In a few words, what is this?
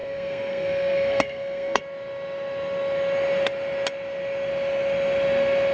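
hammer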